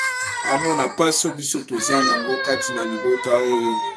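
An infant crying in long, high wails that slowly fall in pitch: one trails off early in the clip and another starts about halfway through and runs on to near the end, over a man's voice.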